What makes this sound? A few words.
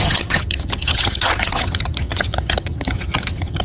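card pack wrapper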